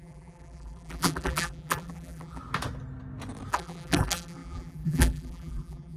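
Doors of a motorhome's gas/electric refrigerator, its freezer compartment and a wooden overhead cabinet being opened and handled: a handful of sharp clicks and knocks, loudest about four and five seconds in, over a steady low hum.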